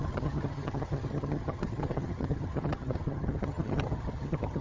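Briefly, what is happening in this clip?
Wind buffeting the microphone of a moving car, over the low rumble of the car on the road.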